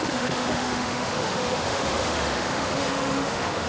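City street traffic noise: a steady wash of passing cars, with brief indistinct voices.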